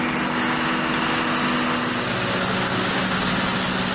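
Steady machinery hum and noise in an aircraft carrier's hangar bay, with a low hum that drops in pitch about two seconds in.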